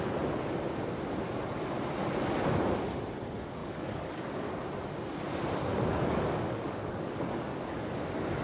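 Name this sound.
ocean waves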